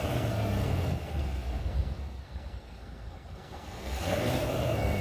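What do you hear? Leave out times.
BMW 320d xDrive E90's 2-litre four-cylinder turbo diesel being revved through a Supersport stainless-steel sport exhaust.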